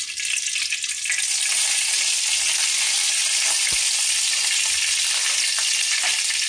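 Fenugreek seeds sizzling in hot oil in a kadai: a steady frying hiss that grows louder about a second in and then holds.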